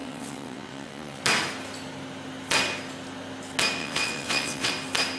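IPL (SHR) handpiece firing its flash lamp: sharp snapping clicks, two spaced well apart and then a run of about three per second, matching the machine's 3 Hz pulse setting. Most snaps come with a short beep, over the machine's steady cooling hum.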